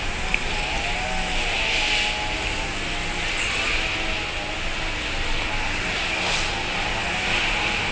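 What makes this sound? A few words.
paintbrush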